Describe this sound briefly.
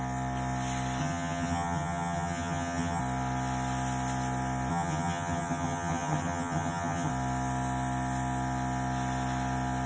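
Airbrush compressor running with a steady hum, with a constant hiss of air from the airbrush as it blows wet acrylic paint across the canvas.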